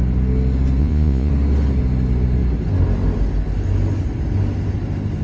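Bus engine running under load as the bus drives, heard from inside the passenger saloon, its note shifting about two and a half seconds in.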